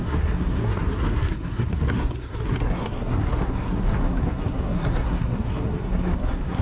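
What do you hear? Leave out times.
Storm wind battering a tent, heard from inside: a loud, steady low rumble of gusts with faint irregular ticks.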